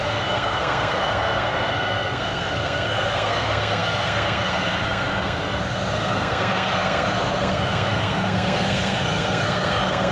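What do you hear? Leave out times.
Boeing 777's GE turbofan engines running as the airliner rolls past up close.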